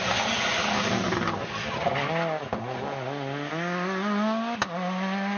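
Rally car at full throttle: a loud close pass, then the engine pulls away, its pitch climbing and dropping back at each upshift several times.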